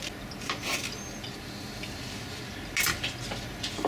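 Kitchen knife cutting cherry tomatoes on a plastic chopping board: a few light taps, with one sharper knock about three seconds in.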